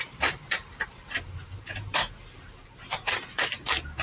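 Tarot cards being handled: a run of irregular sharp clicks and taps, the loudest about two seconds in.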